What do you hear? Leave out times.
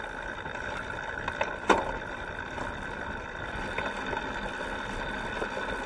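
Riding noise of a cyclocross bike picked up on its frame: a steady rattle and hum of tyres and drivetrain on sand and dirt, with sharp knocks from bumps now and then.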